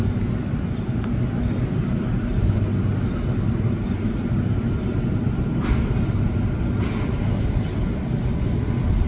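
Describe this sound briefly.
New York City subway trains standing in the station, their equipment giving a steady low hum and rumble.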